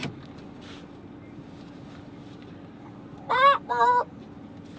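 Two short goose calls close together, each rising then falling, about three and a half seconds in, over a faint steady hum.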